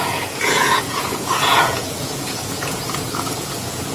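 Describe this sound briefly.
Curry-leaf paste and oil simmering in a kadhai over a low flame, bubbling faintly.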